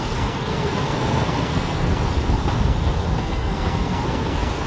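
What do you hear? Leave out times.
Heritage diesel locomotive running under power, a loud steady engine sound with a high whistle that slowly rises in pitch.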